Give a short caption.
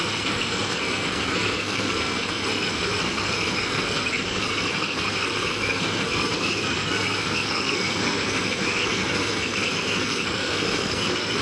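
Railway ballast cleaning machine at work: its engine running while the excavating unit drags ballast stones out from under the track, a steady, loud, unbroken mechanical din.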